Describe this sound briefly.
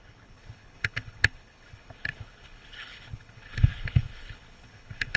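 Skis sliding and scraping over packed, bumpy snow, with several sharp clicks and clatters and low thumps as they run over bumps.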